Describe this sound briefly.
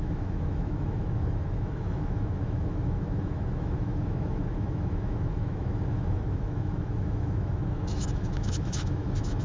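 Steady low rumble of tyres and engine heard inside a car's cabin while driving at highway speed.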